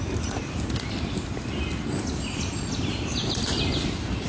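Swedish torch log burning in a fire ring: a low, steady flutter of flames with scattered sharp crackles and pops from the burning wood, the loudest pop near the end.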